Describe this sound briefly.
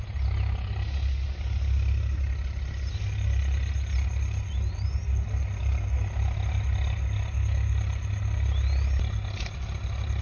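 Wind buffeting the microphone: a steady, uneven low rumble with no speech over it.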